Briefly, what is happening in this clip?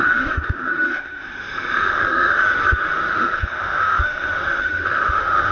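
Motocross bike engine revving hard under race throttle as heard from the rider's helmet.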